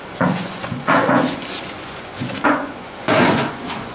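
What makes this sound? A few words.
knocking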